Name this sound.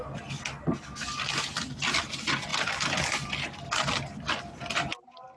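clatter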